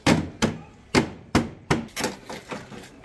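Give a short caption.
Irregular clicks and knocks of the plastic body panels on an Ola S1 Pro electric scooter as they are handled and pried off their clips.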